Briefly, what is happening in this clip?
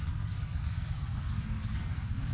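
Steady low rumble of wind buffeting the microphone.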